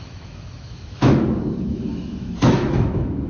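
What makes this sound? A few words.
impact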